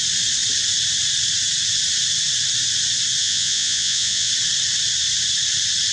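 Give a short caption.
Steady, loud, high-pitched chorus of insects in the trees, unbroken throughout.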